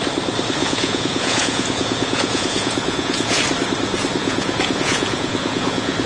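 A small engine idling steadily: a rapid, even low throb, with a faint high steady hum behind it and a few small clicks.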